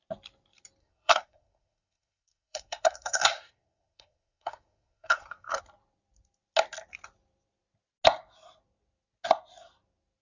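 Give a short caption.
A plastic toy knife cutting a peeled banana into slices on a wooden cutting board.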